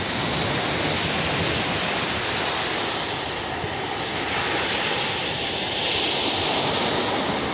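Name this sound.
ocean waves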